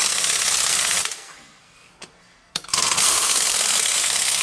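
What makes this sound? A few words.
impact wrench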